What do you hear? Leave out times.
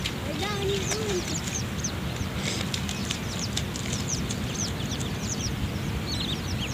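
Many small birds chirping in quick, high-pitched calls over a low, steady background rumble.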